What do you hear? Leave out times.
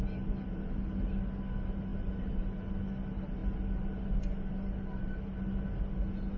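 Jet airliner cabin noise while taxiing on the ground: a steady low rumble with a constant hum.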